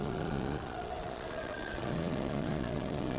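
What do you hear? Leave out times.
Sodi RT8 rental kart's engine at racing speed, heard from the driver's seat. Its pitch climbs along the straights and drops off into each corner, over and over.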